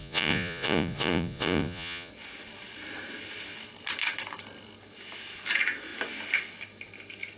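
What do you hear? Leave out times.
Sharp knocks and taps against a hard bathtub surface.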